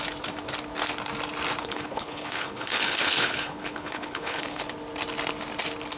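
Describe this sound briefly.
Small clear plastic zip-lock bag crinkling and rustling as it is handled and opened by hand.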